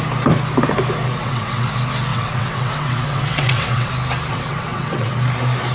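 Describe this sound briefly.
Scattered light clicks and knocks of a VW transmission mechatronic unit being worked by hand into the transmission housing.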